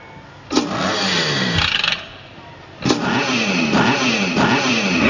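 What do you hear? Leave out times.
Motorcycle engine sound for a clown's mime, with no real motorcycle in the ring.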